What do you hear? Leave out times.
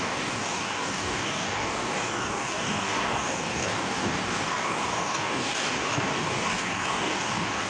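Robotic case packer for bagged snacks running, with its bag conveyors: a loud, steady mechanical noise with a faint steady tone through it.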